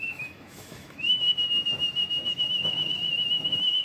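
A high, steady whistle, the kind a pigeon flyer blows to work his flock in the air. It breaks off briefly about half a second in, then is held on one level note from about a second in to the end.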